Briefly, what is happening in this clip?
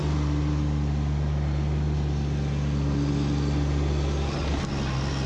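Kubota B2601 compact tractor's three-cylinder diesel engine running under load while the loader's stump bucket digs. The engine's pitch and level shift a few times as the load changes.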